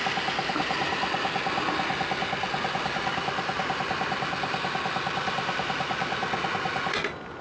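Home-built hydroxy (oxyhydrogen) electrolysis cell with double-helix stainless steel electrodes in KOH solution, making gas and bubbling with a fast, steady pulsing. About six and a half seconds in there is one sharp click, and the bubbling sound drops away.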